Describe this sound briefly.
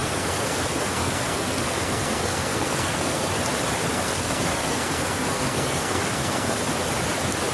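Mountain stream pouring over boulders in small cascades: a steady, even rush of water.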